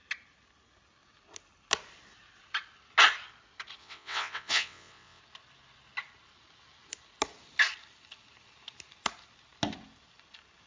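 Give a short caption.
Thick slime clicking and popping as it is squeezed out through cuts in a rubber stress ball, mixed with scissor snips: a dozen or so sharp irregular clicks.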